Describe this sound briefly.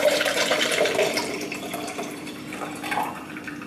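Liquid poured from a glass jar into a stemmed wine glass.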